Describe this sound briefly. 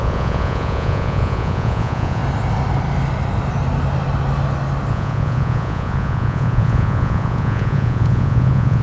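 A motor engine running steadily, heard as a low, even hum, over outdoor background noise with a few faint bird chirps.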